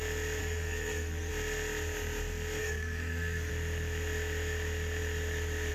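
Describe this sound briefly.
Electric RC helicopter (Align T-Rex 550) heard from its onboard camera.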